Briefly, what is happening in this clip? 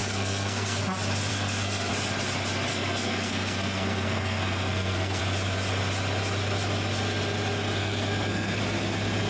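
Diesel engine of a heavily loaded Mitsubishi Fuso tandem-axle truck straining as it crawls uphill carrying concrete U-ditch segments.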